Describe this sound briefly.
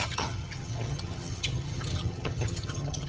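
Scattered soft clinks and taps of spoons and fingers on serving platters as people eat, over a steady low hum.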